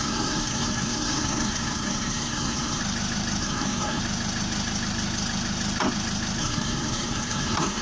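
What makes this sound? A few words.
convertible roof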